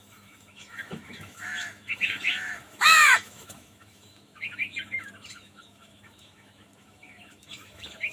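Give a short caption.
House crows cawing.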